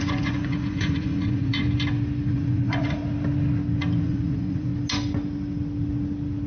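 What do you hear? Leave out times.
Irregular sharp metallic clicks of a small ratchet turned in short strokes, running the transmission oil pan bolts in snug, with a steady hum underneath.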